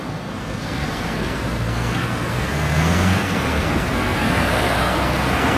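Street traffic: a car's engine passes close, its note rising and loudest about two and a half seconds in, over steady road noise.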